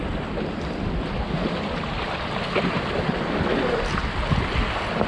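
Sea surf washing against a rock jetty, with wind buffeting the microphone, and a single sharp tick about five seconds in.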